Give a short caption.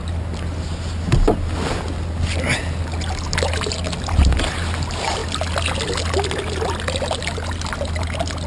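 Water splashing and dripping as a large squid is scooped into a landing net and lifted out of the sea onto a kayak.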